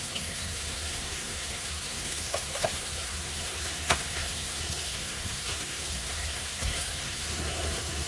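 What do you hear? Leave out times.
Sliced mushrooms, green bell pepper and onion sizzling steadily in a frying pan, with scattered small pops and crackles.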